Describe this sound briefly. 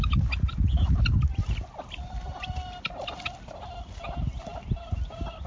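Chickens clucking.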